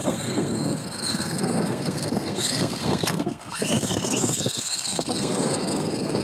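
Arrma Granite Mega RC monster truck running on a 2S LiPo: its brushed electric motor and drivetrain whine high and waver in pitch with the throttle, over a steady rushing noise. The pitch falls off once about two and a half seconds in, and the sound briefly drops about a second later.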